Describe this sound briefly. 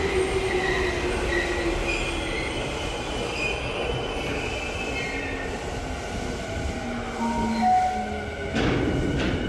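Tokyo Metro 7000 series train with Hitachi IGBT-VVVF drive pulling into the platform and braking to a stop: wheel and motor noise swells, the motor whine falls in pitch as it slows, with high brake and wheel squeal.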